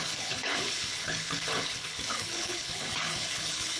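Thick onion-tomato masala sizzling in a nonstick frying pan while it is stirred, with about half a dozen sharp scrapes of the utensil against the pan. This is the stage where the masala and dry spices are being fried (bhuna).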